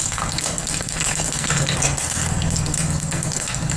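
Spices sizzling in hot oil in an aluminium kadai, a steady hiss with many small sharp crackles and pops.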